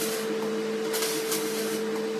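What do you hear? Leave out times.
MIG welder tack-welding steel plates onto a bracket: irregular crackle and clicks over a steady hum.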